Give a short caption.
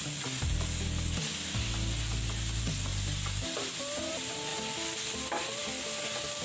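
Minced beef and onion sizzling in a nonstick frying pan while a nylon spatula stirs and scrapes through it, with a few light clicks of the spatula on the pan.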